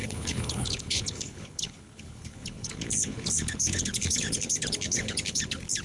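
Hummingbirds at a feeder giving rapid, sharp high chip and chatter notes, thickest in the second half. Underneath runs a steady low hum from their hovering wingbeats.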